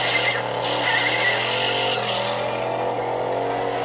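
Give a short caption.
Car-chase soundtrack played from a film on a TV: muscle-car engines revving up and down and tyres squealing.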